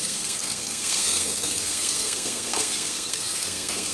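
Chopped onions and green chillies sizzling in hot oil in a kadai, stirred with a slotted metal spoon that scrapes and clicks against the pan a few times.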